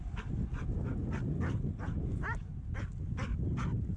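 A flock of sheep on the move with a herding dog running close by, over a steady wind rumble on the microphone; short, sharp sounds come about two or three times a second.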